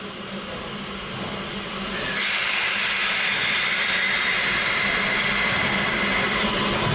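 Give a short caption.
Steam hissing from Texas State Railroad #30, a 1917 Baldwin 2-8-2 Mikado steam locomotive.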